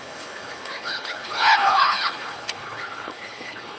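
Children's high-pitched shouts and calls during a youth football match. The loudest is a long call about two seconds in, and a short sharp knock follows soon after.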